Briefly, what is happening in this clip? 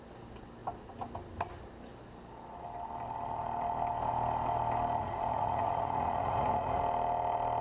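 Vertical milling machine's end mill cutting a flat on the head of a shoulder bolt held in a chuck on an indexing head.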